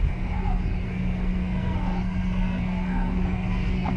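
Outdoor harbour ambience: a steady low engine-like hum over rumbling wind noise on the microphone, with faint distant voices or calls through the middle.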